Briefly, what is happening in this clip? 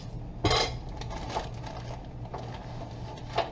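A few sharp clinks and knocks on a metal cooking pot.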